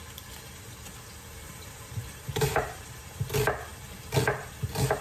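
Large chef's knife chopping an onion on a wooden cutting board. After a quiet first couple of seconds come four sharp knocks of the blade striking the board, about one a second.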